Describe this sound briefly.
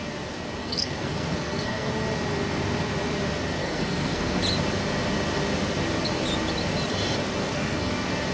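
A large forklift's diesel engine running steadily under load, heard from inside its cab, with a humming tone that comes and goes. Short high squeaks sound now and then as the machine works.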